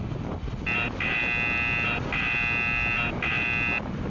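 A loud, steady horn-like tone sounds in four bursts of uneven length and stops about four seconds in, over the constant rumble of wind and traffic noise from riding.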